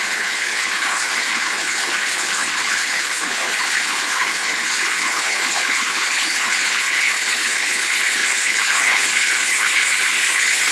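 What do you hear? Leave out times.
N scale model freight train running along its track: a steady high whirring hiss from the locomotive's motor and the wheels on the rails, growing louder as the train draws near and passes.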